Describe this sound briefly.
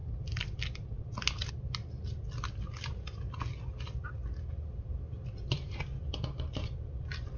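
Slime packed with foam beads being stretched and kneaded by hand, giving a quiet, irregular run of crackles, pops and squishes.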